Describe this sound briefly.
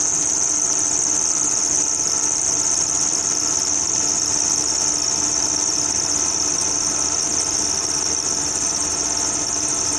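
Milling machine cutting an aluminium block with an end mill: a steady high-pitched whine that drifts slightly lower.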